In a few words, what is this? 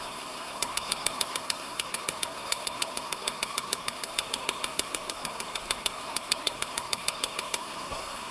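car engine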